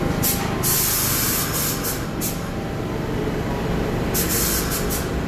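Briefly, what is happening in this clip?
R62A subway train standing in an underground station with a steady low electrical hum, broken several times by short hisses of released air.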